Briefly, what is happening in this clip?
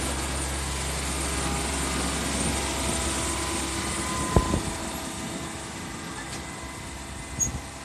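John Deere F935 front mower's engine running steadily while it works a front loader bucket.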